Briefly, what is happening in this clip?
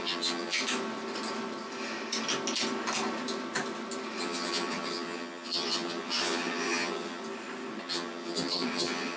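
Small metallic clicks and taps of a hex key and steel parts being handled while the compound slide of a Boxford lathe is unscrewed, irregular and scattered, over a faint steady hum.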